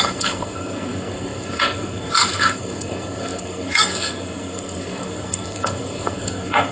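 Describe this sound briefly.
Spoon clinking and scraping against a glass bowl while stirring chicken pieces into cornflour.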